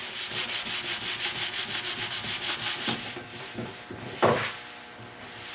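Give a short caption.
Cloth rag scrubbing a maple harpsichord board with a wash of hot water, TSP and bleach, in stretches of quick back-and-forth rubbing strokes.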